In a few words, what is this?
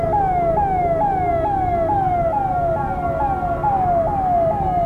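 ambulance siren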